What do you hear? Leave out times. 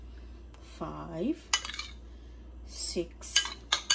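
Metal spoon clinking and scraping against bowls as thick yogurt is scooped out a tablespoon at a time, a series of sharp irregular clicks.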